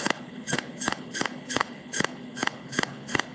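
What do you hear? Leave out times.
Cold welding machine spot-welding 316 stainless steel.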